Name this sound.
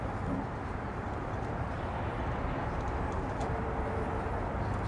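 ambience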